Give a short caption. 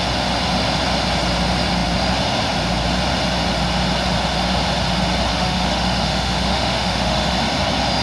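JCB 3DX backhoe loader's four-cylinder diesel engine running steadily while the front bucket pushes soil.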